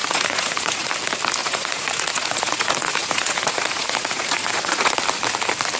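Tactical knife blade shaving a thin wooden stick with short thumb-pushed strokes toward the point: a string of small, irregular crackles and scrapes.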